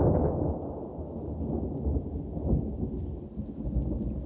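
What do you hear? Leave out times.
Thunder during a thundersnow storm.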